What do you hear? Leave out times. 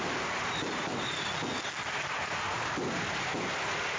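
A long string of firecrackers going off in a loud, unbroken, dense crackle of rapid cracks.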